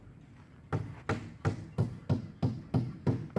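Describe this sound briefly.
Hammer blows on wood: two knocks.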